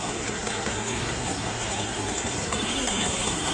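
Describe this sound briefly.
Busy street traffic: auto-rickshaw, scooter and motorcycle engines running amid crowd chatter.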